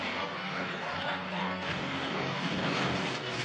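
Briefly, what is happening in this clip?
Aircraft engine noise from a de Havilland DH-115 Vampire jet flying by together with a propeller-driven warbird.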